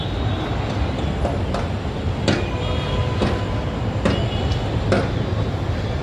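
Steady low rumble of outdoor city noise, traffic and wind, with a handful of sharp knocks starting about one and a half seconds in.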